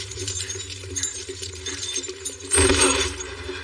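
Light clicks and clinks of small objects being handled, with a louder rushing scrape about three seconds in, over a low steady hum.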